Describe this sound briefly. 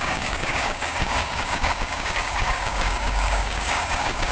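Pressure washer spraying a jet of water onto a vehicle's drum brake assembly, with the drum removed: a loud, continuous hiss of spray and water spattering off the brake shoes and backing plate.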